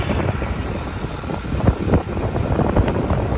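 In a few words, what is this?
vehicle horn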